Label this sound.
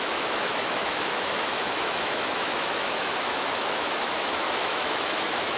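wind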